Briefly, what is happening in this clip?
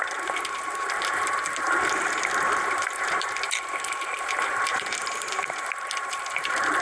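Underwater sound picked up by a submerged camera: a dense, irregular crackle of clicks over a churning water wash, with a thin steady tone underneath.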